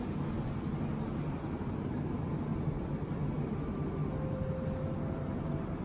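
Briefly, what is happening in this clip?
Bombardier Innovia APM 100 rubber-tyred light-rail train running along the station platform: a steady rumble of tyres and drive.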